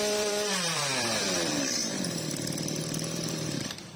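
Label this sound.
brush cutter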